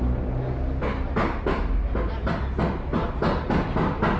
Homerton, London Borough of Hackney, London, UK - Bohemia Place